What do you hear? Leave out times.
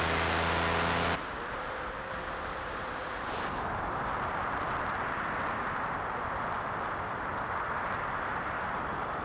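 Paramotor engine and propeller running steadily in flight.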